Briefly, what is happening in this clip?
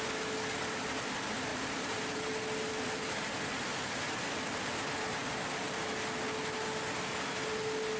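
Christ Genius Vitesse rollover car wash machine running, a loud steady hiss with a steady hum.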